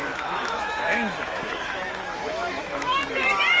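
Spectators and players shouting and calling over one another during open play in a football match, with one loud, high-pitched shout near the end.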